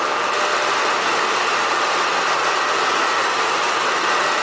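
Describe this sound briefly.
Steady, unchanging mechanical whirring noise of an 8mm film projector running, with no rhythm or change in level.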